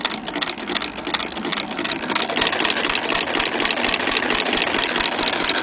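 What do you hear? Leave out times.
1890 Singer 12K hand-crank sewing machine stitching through felt. Scattered clicks of the needle mechanism build into a rapid, even clicking as the crank turns faster, hold steady.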